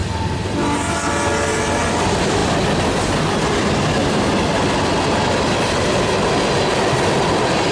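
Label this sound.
freight train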